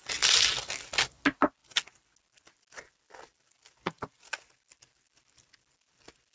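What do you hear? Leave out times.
Plastic trading-card packaging being torn open and crinkled, in bursts with a pause between.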